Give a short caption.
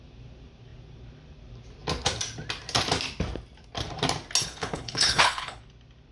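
Dillon XL750 progressive reloading press cycling on .223 cases.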